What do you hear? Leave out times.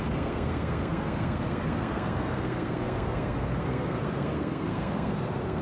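Steady road traffic noise from a fire engine and cars moving at a junction, with the siren silent.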